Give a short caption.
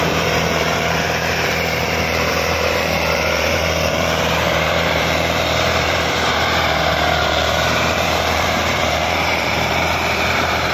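Hindustan tractor's diesel engine running steadily under heavy load as it pulls a trailer piled high with sugarcane.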